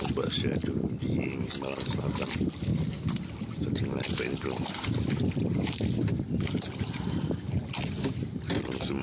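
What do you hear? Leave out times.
Water slapping and splashing against the hull and outrigger float of a jukung outrigger canoe moving over choppy sea, with many short irregular slaps over a low rumble.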